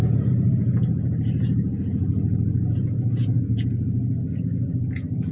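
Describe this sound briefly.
A steady, loud low motor hum, engine-like.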